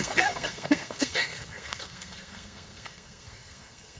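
Hurried footsteps, a quick run of steps over the first second and a half, moving away from a lit firework fuse; then only faint outdoor background.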